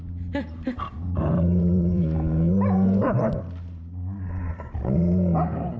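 Malamutes growling and barking in a drawn-out, wavering grumble, agitated and squabbling with each other. The noise is loudest in the middle, eases, then picks up again near the end.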